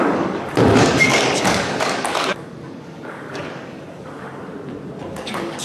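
A loud rush of broad noise about a second in, lasting under two seconds, then the low hum of a large hall; near the end, sharp clicks of a celluloid table tennis ball striking bats and table as a rally begins.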